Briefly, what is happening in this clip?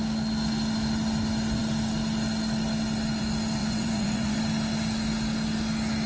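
Northrop F-5 jets' twin General Electric J85 turbojets idling on the ramp: a steady loud rush with a constant high whine over a low hum.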